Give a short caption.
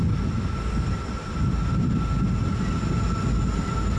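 Multiple-unit passenger train running over pointwork.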